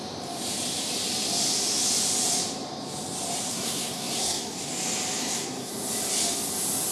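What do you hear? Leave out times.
Electrosurgical pencil with built-in smoke evacuation in use on tissue.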